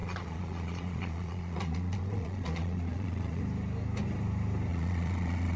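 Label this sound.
skid steer loader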